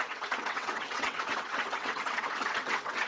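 A group of people applauding: dense, steady clapping.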